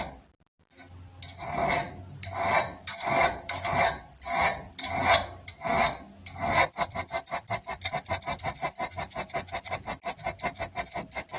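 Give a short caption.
Flat hand file rasping across a small steel part of a vintage hand drill.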